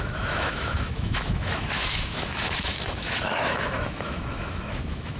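Soil and dry leaves rustling and crunching as carrots are worked loose by hand from ground with a thin frozen crust, in a few short scraping bursts, over a low rumble of wind on the microphone.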